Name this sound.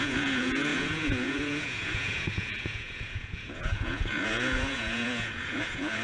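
dirt bike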